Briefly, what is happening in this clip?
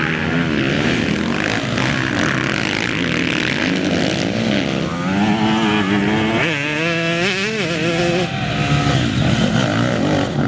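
Several motocross bikes racing past through a dirt corner, their engines revving up and dropping off as each one goes by, one after another.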